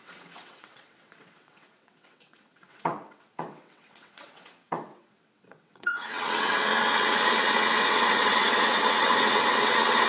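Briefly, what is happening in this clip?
A few light knocks.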